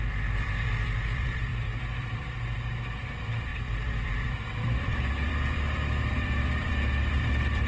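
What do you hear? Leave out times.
An 1835 cc air-cooled VW flat-four engine pulls a heavy sand car across the dunes. The engine note rises and falls as the throttle is worked.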